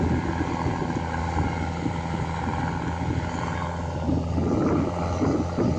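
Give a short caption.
Kubota DC-105X rice combine harvester running steadily under load while cutting rice.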